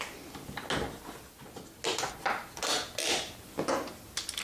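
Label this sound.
handsaw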